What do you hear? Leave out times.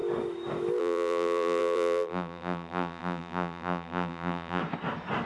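Steam locomotive working, its exhaust beats coming faster as it gets under way.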